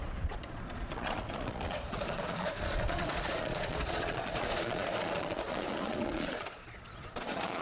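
Skateboard wheels rolling over rough pavement: a steady rolling noise peppered with many small clicks, dropping off about six and a half seconds in. A person's rising shout near the end.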